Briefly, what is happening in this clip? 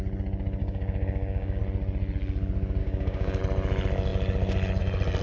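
Helicopter flying overhead: a steady engine hum with a fast, even rotor pulse, growing gradually louder as it nears.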